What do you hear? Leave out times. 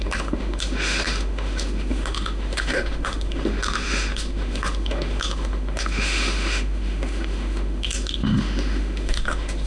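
A man chewing oven-baked Findus Pommes Noisettes potato balls close to the microphone, with many small irregular clicks of the mouth as he eats.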